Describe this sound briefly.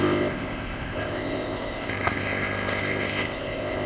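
Honda CRF230F dirt bike's single-cylinder four-stroke engine under way.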